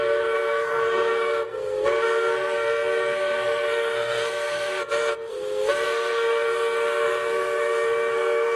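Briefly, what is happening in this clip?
East Broad Top No. 15, a narrow-gauge 2-8-2 Mikado steam locomotive, sounds its chime whistle in long blasts with a very short toot before the last and longest one, the long-long-short-long grade-crossing signal. After the whistle stops, the locomotive passes close by with its exhaust chuffing and steam hissing.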